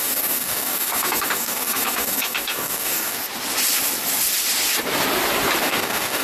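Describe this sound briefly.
Oxy-fuel cutting torch hissing loudly as it cuts steel brackets off an axle housing.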